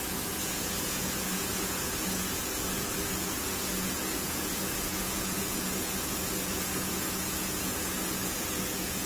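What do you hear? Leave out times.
Okuma CNC lathe cutting a spinning part under flood coolant: a steady hiss of coolant spray over the even hum of the running machine.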